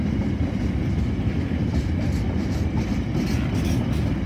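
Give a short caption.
Loaded coal hopper wagons rolling past close by.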